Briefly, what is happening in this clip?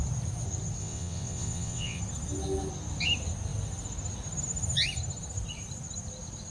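Outdoor field ambience.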